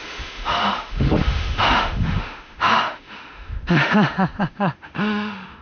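A man breathing hard in gasps and sighs after a speed-flying landing. About halfway through come a run of short voiced huffs, and near the end a rising vocal "oh" of excitement.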